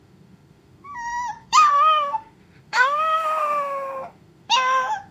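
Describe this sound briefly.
Long-coat Chihuahua puppy howling, a series of long wavering high howls broken by short yips and whimpers, with a few brief pauses. It is the puppy's first howling, a distress call for its absent owner while left alone in its crate.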